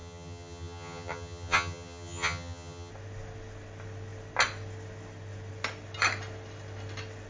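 A steel spoon clicking sharply against a dish six times at uneven intervals while bread crumbs are spooned and pressed onto a cutlet, over a faint steady hum.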